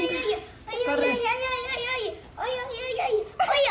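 Children's high-pitched voices in play, shouting and squealing without clear words, ending in a sharp falling squeal just before the end.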